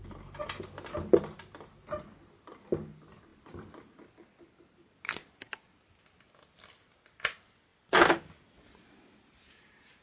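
Marker pen squeaking and scratching across a whiteboard in a quick run of short strokes while characters are written. Later come a few sharp clicks and a louder knock near the end.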